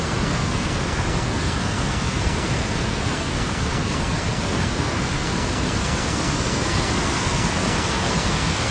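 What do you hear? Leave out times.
Swollen river rushing over rocks in rapids.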